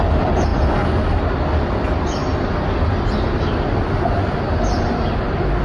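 Street ambience: the steady low rumble of a tram running along the street amid traffic, with a few faint short high chirps.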